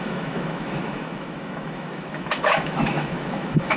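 Handling noise from a Ruger SFAR .308 rifle at the bench after a string of fire: a short clatter about two and a half seconds in, then a brief low knock near the end as the rifle is set down on the rest.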